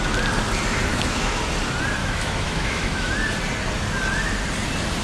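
Street ambience: a steady low rumble of road traffic, with a short rising chirp repeating about once a second.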